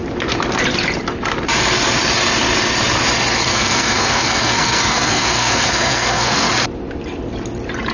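Plastic packaging crinkling as a pork roast is unwrapped, then a kitchen faucet runs in a steady hiss into a bowl in a stainless steel sink for about five seconds and shuts off suddenly.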